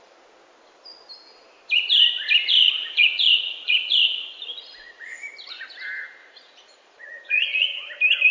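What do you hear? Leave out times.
Songbirds singing: four runs of quick, repeated high chirping notes with short pauses between them.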